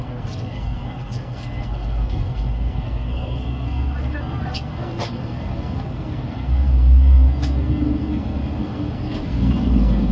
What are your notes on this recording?
Información Geoespacial, (latitud:, longitud: ), Ciudadela San Michel, tienda, Descripción, Sonido Tónico: aire acondicionado, Señal Sonora: señora de la tienda hablando, Micrófono dinámico (celular), Altura: 2,21 cm, Duración: 3:00, Luis Miguel Henao, Daniel Zuluaga